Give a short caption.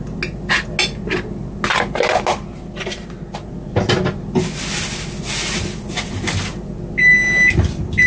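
A metal fork and spoon clinking and scraping on a ceramic plate and a plastic salsa tub, in scattered clicks and clatters.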